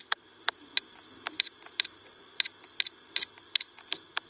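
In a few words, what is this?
clicks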